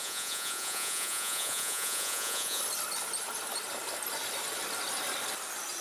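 3D-printed S-scale model trains running on the track: a steady high-pitched squeal and whir from the small drive motors and wheels on the rails, a little louder in the middle.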